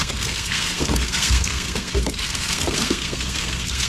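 Live shrimp just dumped from a cast net flicking and flipping on a fiberglass boat deck, a rapid, irregular patter of small ticks. There are a few dull thumps.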